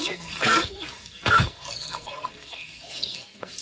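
A chicken squawking twice, loud and short, about a second apart, with faint bird chirps later.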